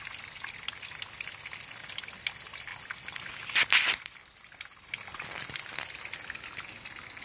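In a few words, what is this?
leaking faucet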